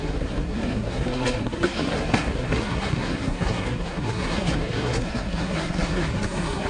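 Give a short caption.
Coaches of a train hauled by BR Britannia class steam locomotive 70013 Oliver Cromwell running at speed, heard from an open carriage window: a steady rumble with wheels clicking over rail joints.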